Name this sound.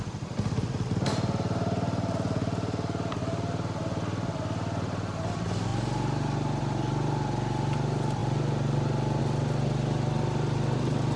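engine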